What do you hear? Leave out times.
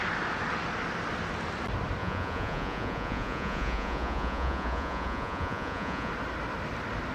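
Steady outdoor background noise of a city harbour and shipyard: a constant hum of distant traffic and machinery.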